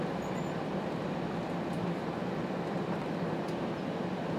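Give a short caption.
Steady cabin noise inside a jet airliner taxiing after landing: the engines running at idle, with a rumble from the plane rolling along the taxiway.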